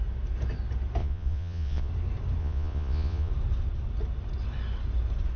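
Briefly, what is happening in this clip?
Gasoline engine of a 1990 Fleetwood Bounder Class A motorhome idling, a steady low rumble heard from inside the cab.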